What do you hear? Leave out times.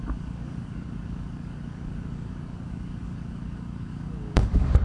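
Large 10-inch aerial firework shells bursting.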